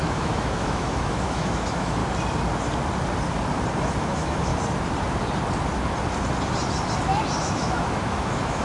standing on a high exposure to the river Neris. city's drone